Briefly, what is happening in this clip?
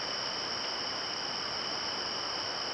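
Late-summer insect chorus.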